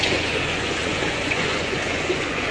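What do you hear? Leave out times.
Water from a small rock waterfall splashing steadily into a garden koi pond, a continuous even rush.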